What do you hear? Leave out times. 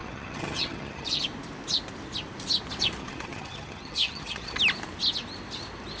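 Eurasian tree sparrows feeding from a hand of millet, close up.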